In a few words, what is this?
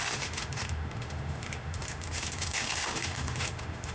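pack wrapper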